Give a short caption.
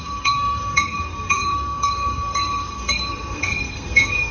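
Amtrak Downeaster passenger train pulling into the station.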